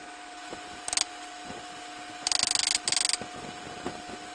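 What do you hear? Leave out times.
Scattered metallic clicks and clinks of hand tools and steel parts being handled at an open garden-tractor transaxle case.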